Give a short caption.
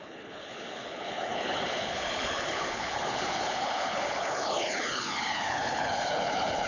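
Turbine engine of a radio-controlled model jet flying past.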